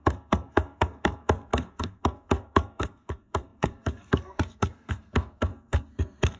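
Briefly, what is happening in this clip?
A hand tool hammering on a chalky dig-kit block in a plastic bowl, chipping it apart to reach a buried toy.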